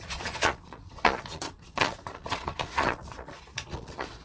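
A sheet of paper rustling and crinkling in the hands as it is folded, in short irregular bursts.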